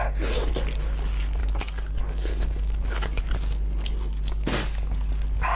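Close-miked eating of braised pork trotter: wet biting and tearing of sticky skin and meat, with plastic gloves crinkling as the hands pull pieces apart and reach into the bowl. Irregular sharp clicks and smacks throughout, with one stronger knock a little before five seconds in.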